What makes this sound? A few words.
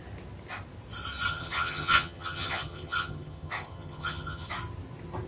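paintbrush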